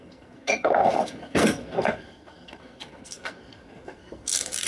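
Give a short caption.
A few knocks and clatters of metal engine parts being handled on the bench.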